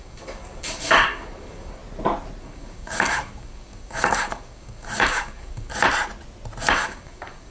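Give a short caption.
Chef's knife slicing a peeled carrot into thin strips on a wooden cutting board.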